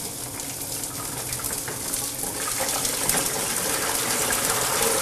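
Potato pieces deep-frying in an electric fryer's oil at 170 °C, the oil bubbling and hissing steadily and growing gradually louder as it comes to a vigorous boil around the fresh potatoes.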